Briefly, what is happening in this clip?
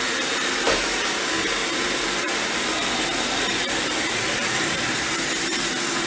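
iRobot Roomba 605 robot vacuum running on a hard laminate floor: a steady whir of its suction motor and brushes, with a few sharp knocks scattered through.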